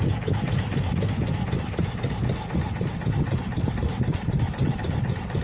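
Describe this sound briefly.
A 4 HP Marna R1 single-cylinder inboard engine driving a 21-foot wooden boat under way, running steadily with an even, low, rapid beat.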